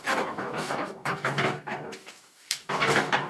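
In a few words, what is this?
hammer drill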